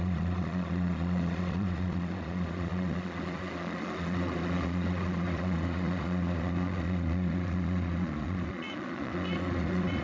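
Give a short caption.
Tracked rice combine harvester running steadily as it cuts rice: a continuous low engine drone mixed with the rattle of its cutting and threshing machinery.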